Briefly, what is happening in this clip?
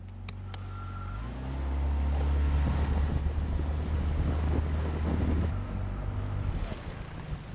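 Small outboard motor on an inflatable boat running, revved up in three spells with its pitch rising and falling, and dropping back to a low idle in between while the boat is manoeuvred at slow speed.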